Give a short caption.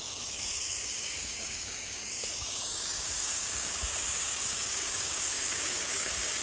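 Garden hose nozzle spraying a steady jet of water onto grass.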